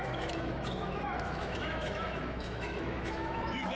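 A basketball being dribbled on a hardwood court, with repeated light bounces and a few short sneaker squeaks, over faint arena voices.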